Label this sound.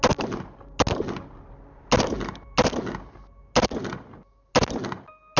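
rifle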